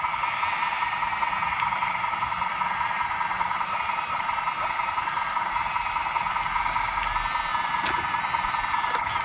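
Small electric motor of a scale model construction machine running at constant speed with a steady whine.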